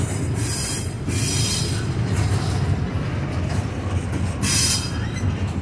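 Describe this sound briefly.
Double-stack intermodal train's well cars rolling past, a steady low rumble of steel wheels on rail.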